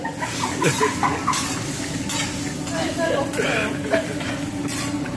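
Food sizzling on a hot teppanyaki griddle, with sharp clicks and scrapes of a metal spatula on the steel several times.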